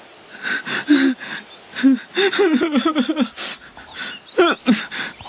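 A young man's voice sobbing and whimpering in a string of short, broken cries.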